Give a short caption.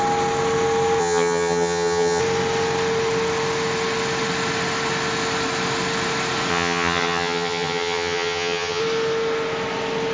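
Tractor-PTO-driven mill grinding wet maize grain, running steadily under load with a constant high whine over the drone of the tractor engine.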